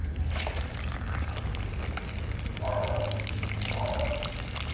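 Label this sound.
frying oil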